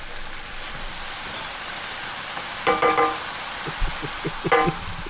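Bolognese mince sizzling in a cast iron skillet on a portable gas cooker while a wooden spoon stirs it. Two short pitched sounds break in, about three and five seconds in.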